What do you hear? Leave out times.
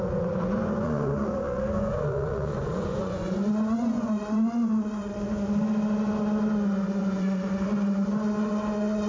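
Small FPV quadcopter drone's electric motors and propellers whining, heard up close from the drone's own camera.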